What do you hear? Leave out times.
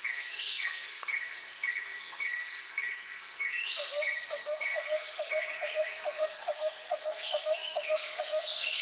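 Several birds calling together.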